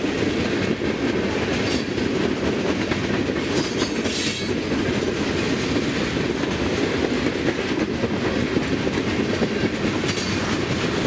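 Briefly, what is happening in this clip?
Freight cars of a long manifest train rolling past close by: steady noise of steel wheels on rail.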